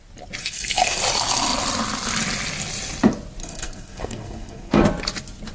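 A pint of beer being poured from a bar tap into a glass: a hiss of running liquid for about two and a half seconds that tails off, followed by two sharp knocks.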